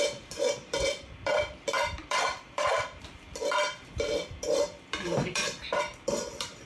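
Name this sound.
cutlery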